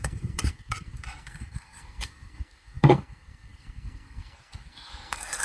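Scattered sharp clicks and knocks, with one louder knock about three seconds in, over a low rumble.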